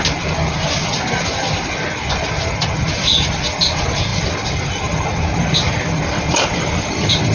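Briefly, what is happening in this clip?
Light clicks and taps of a wooden rolling pin, a spoon and hands on a wooden rolling board as layered puri dough is spread, folded and rolled.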